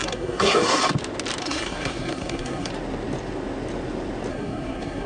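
Steady road and engine noise inside a moving car's cabin, with raindrops ticking on the windshield. A brief loud swish about a second in.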